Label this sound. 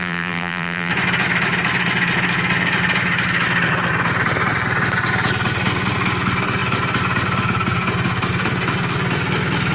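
scooter engine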